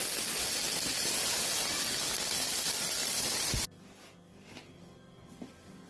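Boerewors and short ribs sizzling on a braai grid over hot coals, a steady hiss that cuts off abruptly about four seconds in, leaving only a few faint clicks.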